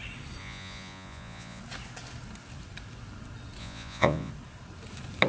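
Knife slicing raw beef into thin strips on a wooden cutting board, with two sharp knocks of the blade against the board about a second apart near the end, over a low steady background rumble.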